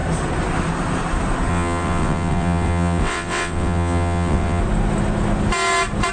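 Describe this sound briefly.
Bus engine and road noise heard from inside the cab of a highway coach during an overtake.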